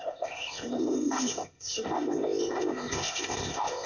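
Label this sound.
pigeon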